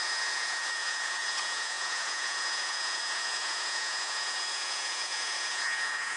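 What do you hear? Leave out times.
Cooling fans of a GX-E-CS2 portable high-pressure air compressor and its power supply running at a steady pitch, with the pump itself stopped: a steady rush of air with a thin high whine.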